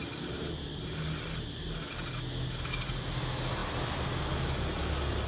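Cordless drill running steadily as a large cutter bores out the bearing seat in a fan motor's end cover, the bit gradually biting into the housing. The seat is being enlarged so that a ball bearing can replace the fan's original bushing.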